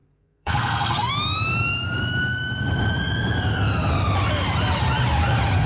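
Sirens over the steady rumble of a busy street, cutting in suddenly after a moment of silence. One siren winds up from low to a high wail, holds, then slowly falls, and a second siren warbles quickly up and down from about halfway.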